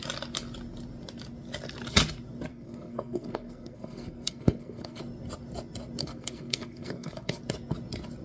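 Crinkling and crackling of a foil potato chip bag being handled, with many small irregular clicks. Two sharper knocks stand out, about two seconds in and again about four and a half seconds in.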